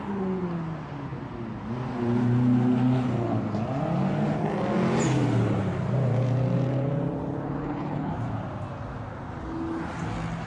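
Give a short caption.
Several car engines revving and accelerating past one after another, their pitch rising and falling and overlapping.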